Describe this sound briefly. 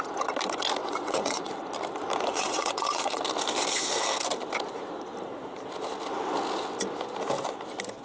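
Plastic feed buckets and their wire bail handles being handled on a hanging scale hook.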